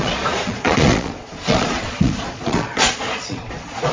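Cardboard shipping box being handled and opened by hand: a few sharp knocks and soft thuds, the loudest about a second in and another about three seconds in.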